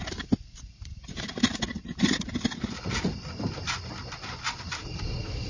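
Electrical cable and fish tape being handled and pulled through the trailer underbelly: rustling and scraping with scattered light clicks.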